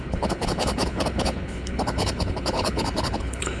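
A coin scraping the coating off a paper scratch-off lottery ticket in quick, repeated strokes.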